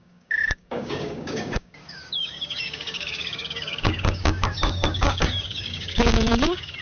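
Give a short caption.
Small birds chirping.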